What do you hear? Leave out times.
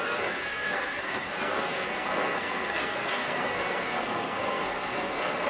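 MagneGas2-fuelled oxy-fuel cutting torch flame burning steadily against a piece of tungsten: a continuous hiss with faint high whistling tones.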